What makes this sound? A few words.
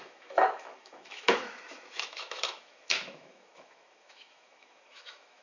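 handling noise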